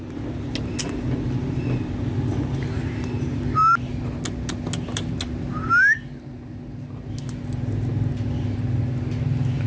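Two short rising whistles, about 4 and 6 seconds in, over a steady low hum, with scattered sharp clicks.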